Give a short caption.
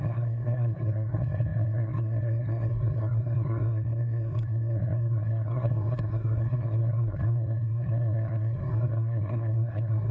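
Steady, loud rumble of wind and road noise on a bicycle-mounted camera's microphone while riding at racing speed, with a few faint clicks.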